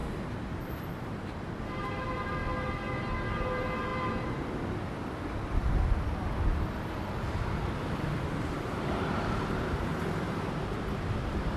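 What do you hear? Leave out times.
Busy road traffic with motor vehicles passing.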